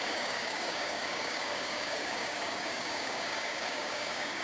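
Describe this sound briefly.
Large horizontal band sawmill running steadily, its band blade cutting lengthwise through a huge log as the saw head travels along its rails.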